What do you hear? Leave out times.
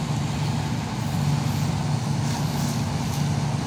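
Steady low mechanical hum, constant in level, with no clear impacts over it.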